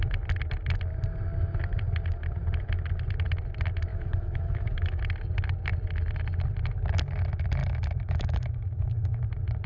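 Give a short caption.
Beaster Scooter BS11 electric scooter riding, heard from its mounted action camera: a steady low rumble with the scooter rattling and clicking over paving-stone joints, and the electric motor's whine rising in pitch as it picks up speed.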